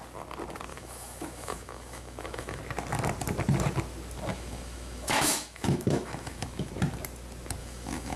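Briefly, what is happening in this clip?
Pneumatic upholstery staple gun firing staples through vinyl into a wooden bench board.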